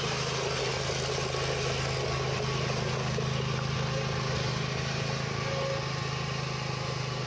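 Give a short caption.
Cub Cadet Tank zero-turn mower's 24-horsepower Honda engine running steadily under load as it mows and bags grass, over a hiss from the cutting deck and bagger.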